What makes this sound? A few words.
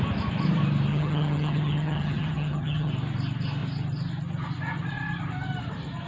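rooster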